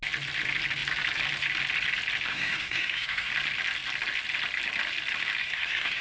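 Battered chicken pieces deep-frying in hot oil in a frying pan: a steady, dense sizzle and crackle of popping oil. The sound cuts out for an instant about a quarter of a second in.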